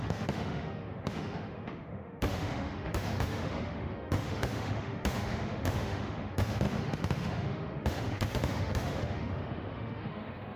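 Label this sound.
fireworks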